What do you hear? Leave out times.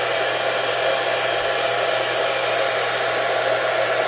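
A small electric appliance running steadily, a continuous whirring hiss with a steady hum under it.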